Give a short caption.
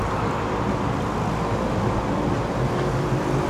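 Steady traffic noise with a low engine hum, and a few faint clicks.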